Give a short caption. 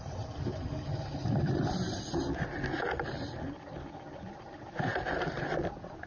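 Scuba diver breathing through a regulator underwater, heard on the camera.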